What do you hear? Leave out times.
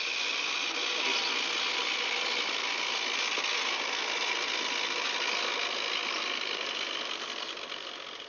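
Clockwork gauge 1 model locomotive running on its track.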